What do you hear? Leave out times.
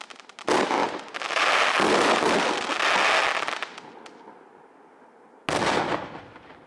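Aerial firework shells bursting.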